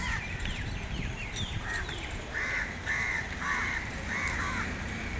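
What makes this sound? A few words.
crow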